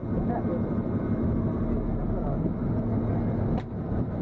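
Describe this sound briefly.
Fishing boat's engine running with a steady low drone, and men's voices talking indistinctly over it.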